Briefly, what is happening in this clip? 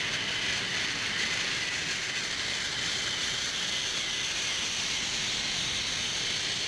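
Battery-powered plastic toy trains running on plastic track: a steady high whir of the small gear motors with wheel and track rattle.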